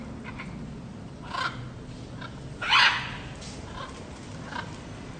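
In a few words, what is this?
macaw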